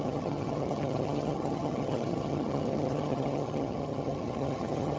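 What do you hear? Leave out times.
Steady low rumbling background noise with no distinct calls or events.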